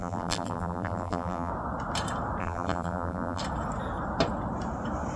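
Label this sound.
ticking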